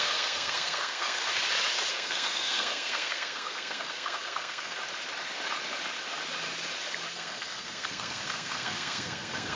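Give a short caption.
Steady scraping hiss of board edges sliding and carving over groomed snow on a downhill run.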